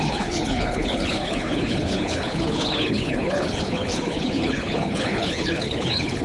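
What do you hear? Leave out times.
Background birdsong of chirps and cooing over a steady low room noise.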